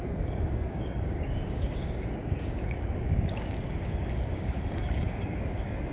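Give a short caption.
Steady low rumble of wind buffeting the microphone at the water's edge.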